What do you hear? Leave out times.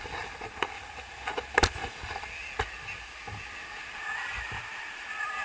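Steady rushing wind noise on an action camera's microphone during a tandem paraglider launch and climb.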